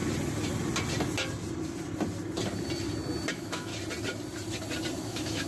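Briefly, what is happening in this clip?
A metal spatula scraping and clanking against a steel wok as fried rice is stirred and tossed.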